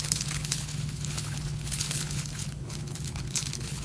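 Paper wrapping of a sterile supply package crinkling as it is unfolded and flattened by hand, faint, with a couple of sharper crackles about half a second in.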